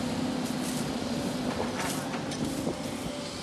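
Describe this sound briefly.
Sany hydraulic excavator's diesel engine running steadily with a droning hum as the machine swings and works its bucket, with a few sharp clanks.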